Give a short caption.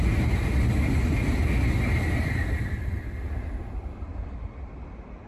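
N700-series Shinkansen bullet train passing through a station at speed without stopping.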